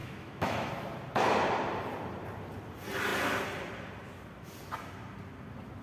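Plywood panel faced with stucco sheet being handled, lifted onto its edge and turned over: two knocks, the second the loudest and trailing off over about a second, then a swishing sweep as the panel moves and a small click.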